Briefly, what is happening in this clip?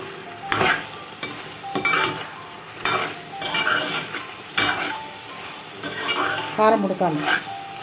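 A steel ladle stirring chicken curry in a metal cooking pot, with repeated irregular scrapes and knocks against the pot over a steady sizzle of frying.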